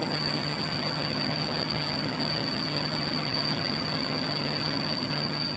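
Cicadas droning steadily at one high pitch over a constant rushing background noise, with a soft knock right at the start.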